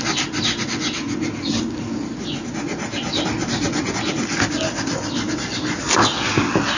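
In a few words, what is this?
colouring pencil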